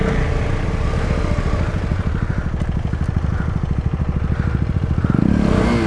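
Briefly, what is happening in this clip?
KTM 250 Adventure's single-cylinder engine running in low gear over a rough dirt track.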